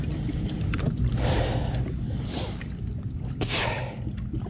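A person breathing close to the microphone, three exhales about a second apart, over a low steady hum.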